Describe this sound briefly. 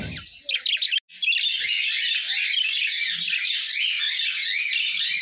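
Budgerigars chirping and warbling in quick, short notes.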